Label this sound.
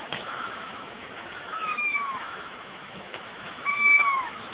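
cat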